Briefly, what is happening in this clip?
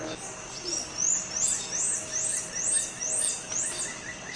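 Rainforest ambience: a steady insect drone.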